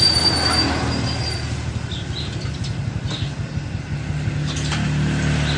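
An engine running with a steady low rumble that grows louder toward the end, with a thin high whine from about half a second to one and a half seconds in.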